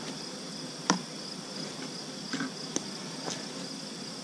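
Steady high chirring of crickets, with a few light clicks and taps about a second in and again around the middle.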